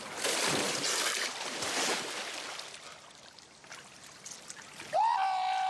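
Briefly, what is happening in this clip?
Water splashing and sloshing as a man wades and swims.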